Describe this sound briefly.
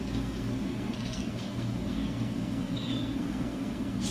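Steady low indoor background hum.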